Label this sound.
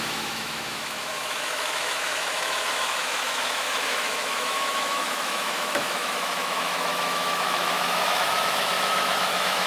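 truck engine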